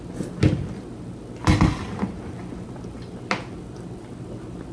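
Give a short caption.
Giant novelty metal fork and a large spoon knocking and scraping against a plate as food is scooped up, in irregular sharp clinks.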